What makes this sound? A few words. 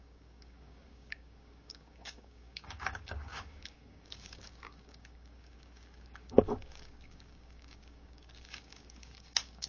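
eating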